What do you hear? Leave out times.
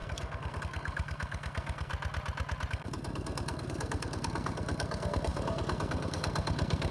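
HINOTA HG Gold 155 DI walking tractor's single-cylinder diesel engine running steadily under load as it pulls a disc plough through dry soil, with a rapid even beat of firing strokes.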